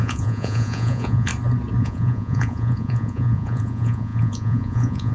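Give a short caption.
Close-up chewing of a pan dulce cookie.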